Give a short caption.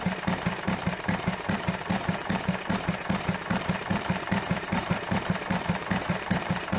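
A 1941 Briggs & Stratton Model PC single-cylinder four-stroke engine idling with a steady, even firing beat.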